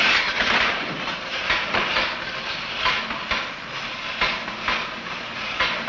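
Rattling, clicking mechanical clatter over a steady hiss on an old film soundtrack, with irregular knocks through it.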